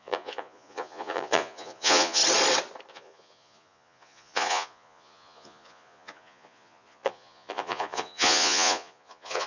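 DeWalt cordless impact driver with a socket running in short bursts to spin out the air-filter box bolts, about three bursts under a second each plus a brief one near the end. Clicks and rattles of the socket and loose parts come between the bursts.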